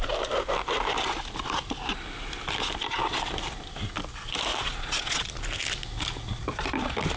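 Small cardboard parts box being opened by hand: flaps and paper insert crackling and crinkling, with irregular clicks as the new ignition coil is lifted out and handled.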